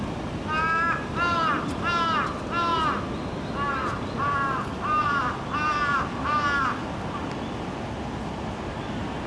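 A crow cawing: nine harsh caws, a run of four and then, after a short pause, a run of five, ending about six and a half seconds in.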